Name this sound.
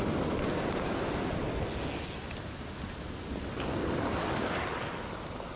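surf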